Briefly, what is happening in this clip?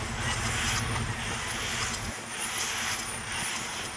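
Semi-truck tractor stuck in deep snow, its diesel engine running under load as the drive wheels spin.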